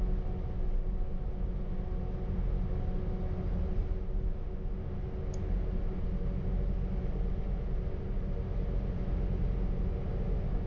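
Scania K280UB bus's five-cylinder diesel and drivetrain running steadily at a constant speed, heard from on board: a deep rumble under a steady hum. There is a short high tick about halfway through.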